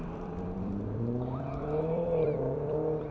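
A motor vehicle engine running close by, its note climbing slowly and then easing back down. A man's voice starts right at the end.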